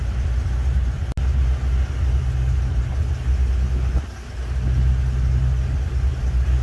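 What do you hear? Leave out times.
The Birchwood 22 river cruiser's engine running steadily under way at cruising speed, a deep, even hum heard from inside the cabin.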